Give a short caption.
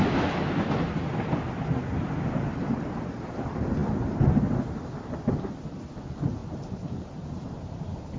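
A thunderclap.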